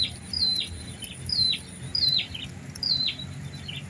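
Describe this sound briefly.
A bird calling.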